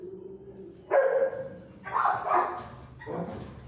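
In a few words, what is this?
dog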